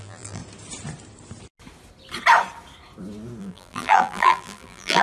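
A dog barking: faint room noise at first, then a single loud bark about two seconds in, followed by four more barks in two quick pairs.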